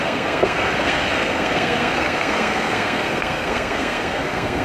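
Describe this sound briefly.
Sea washing over shoreline rocks, a steady hiss of surf and wind, with a few brief clicks.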